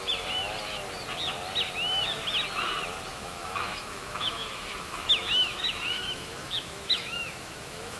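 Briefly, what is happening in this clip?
A flock of small seed-eating birds chirping: many short, quick calls overlapping throughout.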